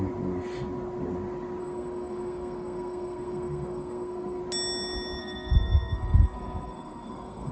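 A single bright bell-like ding about halfway through that rings on and fades over about three seconds. About a second after it come a few loud low thuds. A steady hum runs underneath.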